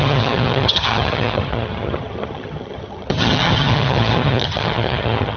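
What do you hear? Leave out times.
Daytime aerial fireworks.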